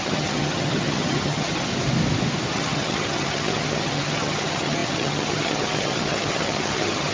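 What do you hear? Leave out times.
Heavy rain hissing steadily.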